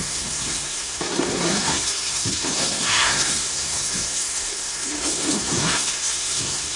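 Stuffed okra sizzling steadily as it fries in oil in a nonstick pan, stirred with a silicone spatula.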